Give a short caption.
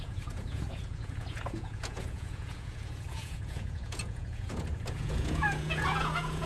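Chickens clucking.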